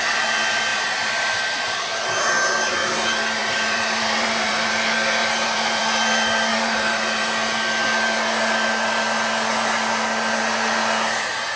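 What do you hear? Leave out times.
Handheld hair dryer running steadily on a wet dog's coat: an even rush of air with a low motor hum and a thin, steady high whine.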